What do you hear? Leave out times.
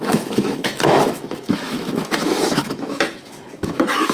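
Cardboard shipping box being opened by hand: its flaps pulled up and torn open, with irregular scraping, tearing and rustling of cardboard.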